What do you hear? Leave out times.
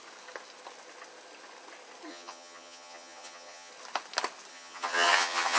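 Beaten eggs sizzling softly in a nonstick frying pan, with a few louder spells of sizzling and spoon scraping as the eggs are stirred.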